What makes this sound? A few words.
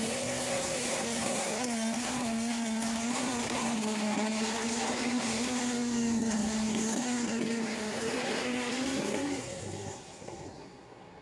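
tractor engine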